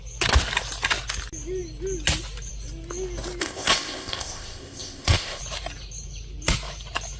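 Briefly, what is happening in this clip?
A hand hoe chopping down into soil in repeated single strokes.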